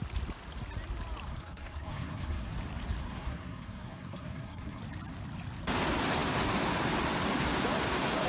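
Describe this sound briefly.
A low, uneven rumble.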